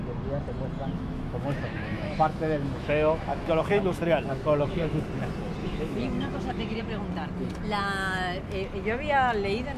Pacífico, Madrid, Madrid, Spain - Pacífico Puente Abierto - Transecto - 07 - Calle Caridad
Pacífico Puente Abierto - Transecto - Calle Caridad